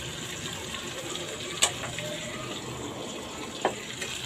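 Chicken pieces sizzling in hot oil in a steel kadai, a steady hiss, with three sharp knocks about two seconds apart.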